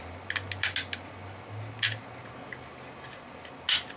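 Sharp clicks and clacks of a Glock pistol slide being handled: a quick cluster about a second in, a single click near two seconds and a louder one near the end.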